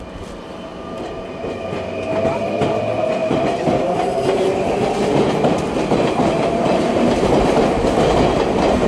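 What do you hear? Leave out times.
Electric commuter train pulling out and accelerating: its VVVF inverter whine climbs in pitch as it gathers speed.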